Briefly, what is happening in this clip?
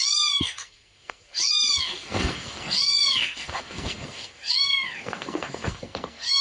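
Newborn kitten crying for its mother.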